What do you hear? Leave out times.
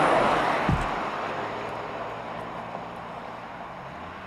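Chevrolet full-size hybrid SUV driving past on a paved road.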